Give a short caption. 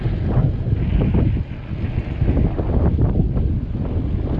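Mountain bike ridden down a dirt singletrack: tyres rolling over the dirt, with the bike rattling and knocking over the bumps.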